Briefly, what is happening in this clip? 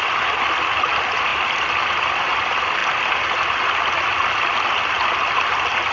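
Heavy rain falling steadily on a creek and the leaves around it: an even hiss with an occasional sharper tap.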